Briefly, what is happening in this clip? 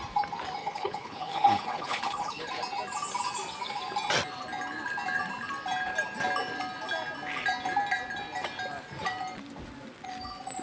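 Bells on a flock of goats and sheep ringing and clinking, with an occasional bleat.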